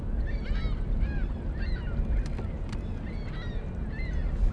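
Wind buffeting the microphone with a steady low rumble, over repeated short, arching bird calls from waterfowl or other water birds.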